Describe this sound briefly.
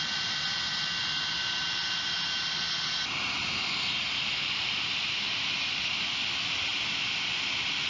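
English Electric Lightning jet fighters' Rolls-Royce Avon turbojets running on the ground.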